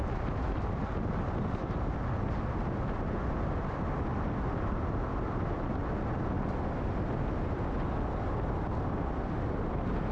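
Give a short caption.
Steady rush of wind and road noise from a moving 4x4, heard through a phone microphone held out of the side window.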